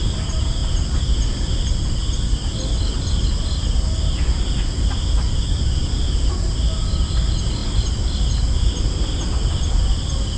新竹市立自由車場, Hsinchu City - Facing the woods
early morning, Insects sound, Squirrel call, birds sound, Binaural recordings, Sony PCM D100+ Soundman OKM II